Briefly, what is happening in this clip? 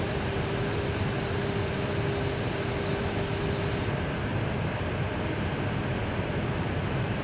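Airbus A320 flight-deck noise in flight: a steady rush of airflow and air conditioning.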